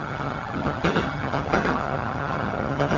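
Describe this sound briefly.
Electric commuter train heard from inside the carriage: a steady rumble of wheels on rail with a run of sharp clacks as the wheels cross rail joints.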